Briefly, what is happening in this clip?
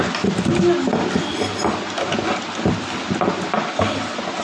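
Irregular metallic clinks, knocks and scraping as a wall-fan motor is handled and scraped clean of dust.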